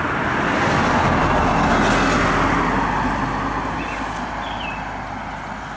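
A road vehicle driving past, its noise swelling to a peak about two seconds in and then slowly fading away.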